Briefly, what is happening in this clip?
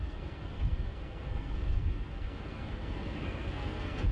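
Twin Maybach MD650 diesel engines of the Class 42 Warship diesel-hydraulic locomotive D821 'Greyhound' running as it moves slowly towards the listener: a steady, many-toned engine drone.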